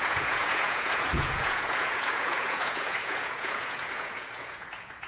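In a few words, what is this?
applause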